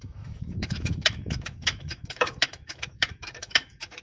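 Sharp metallic clicks and taps of hand tools working on a truck's clutch linkage while its free play is adjusted, several a second and irregular, with a low rumble in the first half.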